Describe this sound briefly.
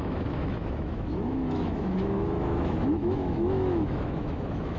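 Off-road race car's engine heard from on board, pulling hard from a standing start on a dirt track.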